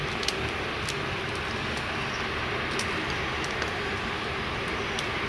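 Steady rushing background noise with a few light clicks of a fork against a plate.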